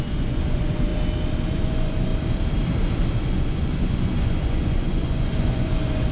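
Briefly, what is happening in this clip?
Cabin noise of a Boeing 777-200 with Pratt & Whitney PW4000 engines: a steady dense rumble under the engines' whine.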